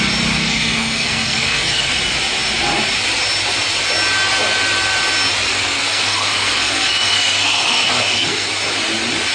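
Steady machine noise, a whirring hiss with faint high-pitched whines running through it. A low hum underneath drops away about two and a half seconds in.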